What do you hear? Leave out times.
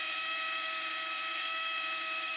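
Hover:bit hovercraft's small electric motor and propeller spinning up under throttle from a micro:bit remote, giving a loud, steady whine.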